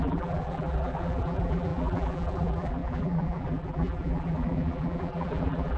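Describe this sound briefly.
Steady rush of wind and road noise from a car driving at highway speed.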